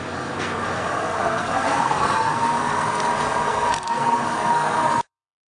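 Background noise of a busy warehouse store, with a whine that rises in pitch and then holds steady. The sound cuts off abruptly to silence about five seconds in.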